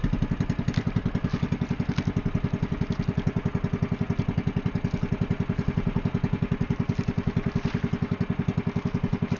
Sound effects > Vehicles
250814 174855 PH Bangka
Bangka (take 2). In the Philippines, Bangka is a small outrigger boat used by people for fishing Here, I’m travelling in one of these small boats with a young cute girl (7 years old) who’s sitting in front of me and laughing some times when the waves splash on the boat, while her father is driving on the back. Please note that I pointed the recorder to the right outrigger of the bangka, so that one can hear the water on it, while the little girl on the front faces to the left microphone, and her father and the motor of the boat face to the right mic. At the end of the recording (#3:58), as we’re approaching the shore, the man turns off the engine and says in Tagalog language : ‘’There are big waves over there.’’. Recorded in August 2025 with a Zoom H5studio (built-in XY microphones). Fade in/out applied in Audacity.